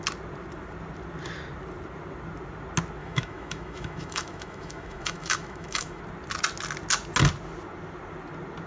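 Plastic Skewb puzzle being turned by hand: a few scattered clicks, then a quick run of turning clicks during a speedsolve, ending near the end in a loud thump as the cube is set down and the hands hit a stackmat timer to stop it.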